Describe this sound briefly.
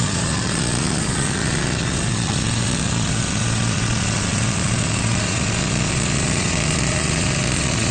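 A steady engine hum with a constant hiss of street noise over it.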